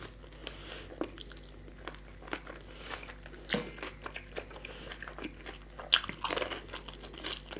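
Close-miked eating: a man chewing and biting chicken curry and puri, with irregular short mouth clicks throughout.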